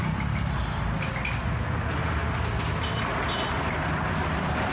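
Roadside street ambience: a steady low rumble of traffic and engines, with a few short high chirps.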